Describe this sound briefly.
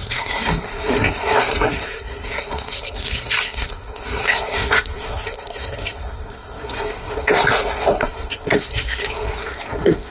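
Water pouring from a watering can onto potted flowers and soil, coming and going in uneven trickling, splashing stretches, with a few sharp knocks in between.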